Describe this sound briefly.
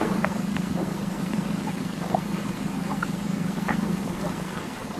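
Ambient sound aboard a small fishing boat at sea.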